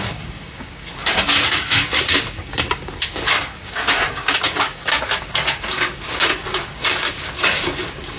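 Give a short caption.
Thin aluminum sheet from disposable cake pans crinkling and crackling as it is handled, bent and pressed over a wire frame.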